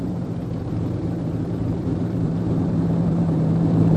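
Motor vehicle engine running with a steady low drone, growing louder toward the end.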